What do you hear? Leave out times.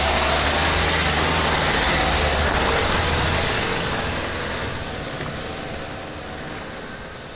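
Dacia Duster's 1.5 dCi diesel engine pulling slowly up a rutted dirt track.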